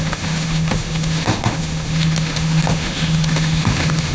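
Eastern gray squirrel eating bread at the top of a metal pole: a few sharp, scattered clicks and crackles, the loudest pair about one and a half seconds in, over a steady low hum.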